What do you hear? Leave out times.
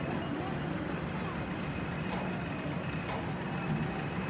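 Steady rushing outdoor noise with indistinct voices and a few faint clicks.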